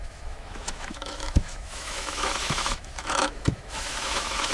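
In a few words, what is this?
screed board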